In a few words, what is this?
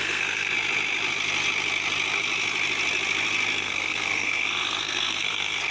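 sugarcane crusher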